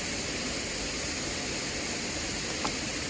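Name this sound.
spray can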